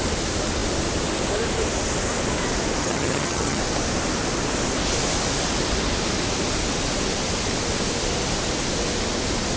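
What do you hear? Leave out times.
Steady rushing of a waterfall and its stream, an even unbroken hiss that holds at one level throughout.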